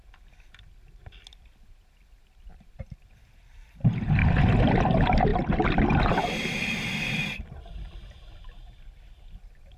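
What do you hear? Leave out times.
A scuba diver breathing underwater through a regulator: loud bubbling bursts as each breath is exhaled, three long ones and one shorter, with quieter gurgling and hiss between breaths.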